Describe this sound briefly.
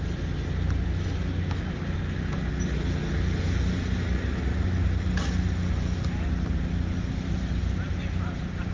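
Steady low rumble of distant traffic throughout.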